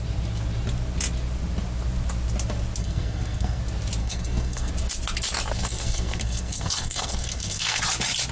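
Printed foil wrapper being peeled and crumpled off a chocolate surprise egg: a run of crinkling, crackling rustles that get busier in the second half.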